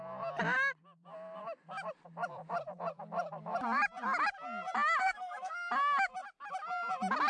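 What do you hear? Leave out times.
A flock of Canada geese honking, with many short calls overlapping in quick succession.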